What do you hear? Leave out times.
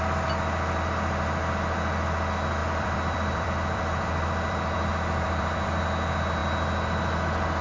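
Ingersoll Rand CM470 crawler drill running.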